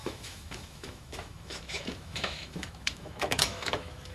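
Scattered light clicks and knocks of a front door being handled and opened, with a few louder knocks about three and a half seconds in.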